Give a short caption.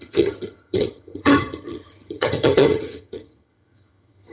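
A steel cake mould knocking and clattering against a melamine plate as it is turned over onto the plate to release a steamed cake.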